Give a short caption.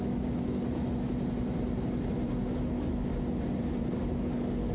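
Steady road and engine noise inside a moving car's cabin, with a steady droning hum.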